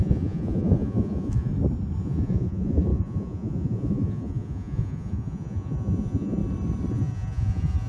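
Eachine EX4 brushless GPS quadcopter hovering and following overhead, its propellers making a steady buzz over a continuous low rumble.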